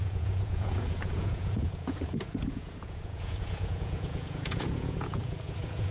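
Footsteps over loose rocks and dry leaves, with a few sharp knocks and crunches about two seconds in and again near five seconds, over a steady low rumble.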